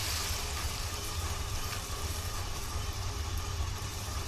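Loose LEGO bricks rustling and shifting in a steady hiss, with a faint steady whine underneath.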